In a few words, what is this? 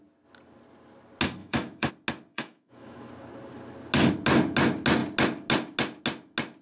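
hammering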